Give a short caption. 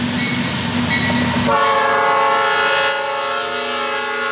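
Norfolk Southern diesel locomotives, a GE Dash 9-44CW leading an EMD SD60E, sounding the air horn as they approach and pass.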